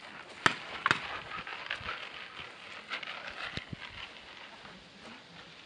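Paintball markers firing: two sharp pops less than a second apart about a second in, another near the four-second mark, and scattered softer clicks between them.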